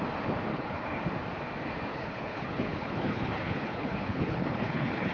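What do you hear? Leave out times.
Finnair Airbus A319's CFM56 turbofan engines running at low thrust as the airliner taxis slowly onto the runway.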